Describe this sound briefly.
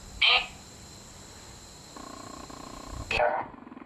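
NecroPhonic ghost-box app playing through a phone speaker: faint buzzing tones broken by short garbled voice-like fragments, one of them taken as the word "me".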